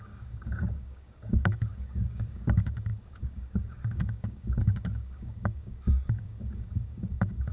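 Water sloshing against a kayak hull with a steady low rumble, broken by irregular sharp clicks and knocks from the fishing gear and hull while an angler cranks a reel during a fight with a blackfin tuna.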